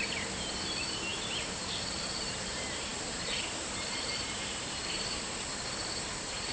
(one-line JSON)
{"title": "頂草楠, 埔里鎮桃米里 - Bird sounds", "date": "2016-06-07 11:38:00", "description": "Bird sounds, Insect sounds\nZoom H2n MS+XY", "latitude": "23.94", "longitude": "120.91", "altitude": "573", "timezone": "Asia/Taipei"}